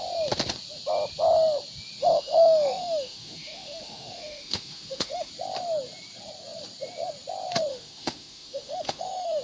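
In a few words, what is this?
dove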